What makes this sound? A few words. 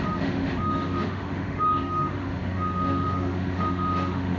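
backup alarm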